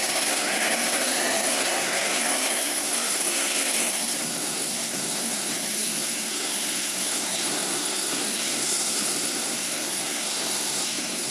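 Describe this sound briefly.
Small gas turbine engine of a ride-on garden-railway locomotive running.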